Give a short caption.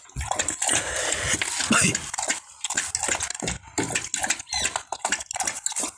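Puppies nosing and pawing at a phone held right against them: irregular close-up scrapes, clicks and snuffles.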